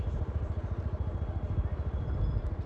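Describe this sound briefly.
Small motorcycle engine running steadily with wind rushing over the microphone as it rides along the road.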